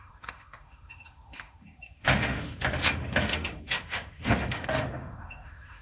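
Blue sheet-metal gate rattling and banging as a dog paws at it and pushes it open: a run of loud clattering knocks starting a little before halfway and lasting about three seconds.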